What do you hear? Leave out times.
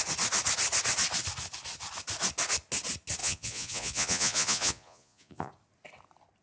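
Shoe brush stroked rapidly back and forth over a leather shoe, evening out freshly applied polish cream.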